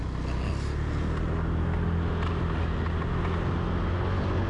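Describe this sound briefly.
Motorbike engine running steadily while riding along a road, under a steady rush of wind and road noise.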